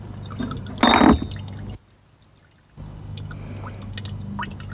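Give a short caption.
An oil filter being worked loose with a filter wrench under a car: scattered small metal clicks and taps.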